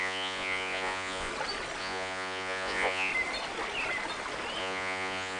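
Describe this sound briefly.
Steady rush of running water, like a stream, with short high chirps scattered throughout.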